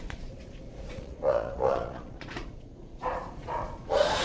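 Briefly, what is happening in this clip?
A dog barking several times.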